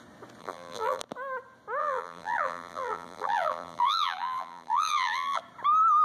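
Newborn puppies crying and squealing for their mother: short rising-and-falling cries, several overlapping, that grow louder and come faster from about three and a half seconds in.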